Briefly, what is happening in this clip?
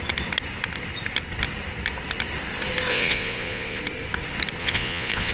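Motor scooter being ridden: a steady rumble of wind and engine on a handlebar-mounted camera, broken by frequent sharp clicks and knocks.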